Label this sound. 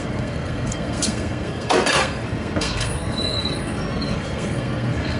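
kitchenware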